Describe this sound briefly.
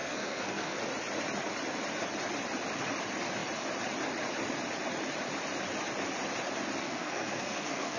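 Water rushing steadily over rocks in a waterfall cascade, an even, unbroken rush.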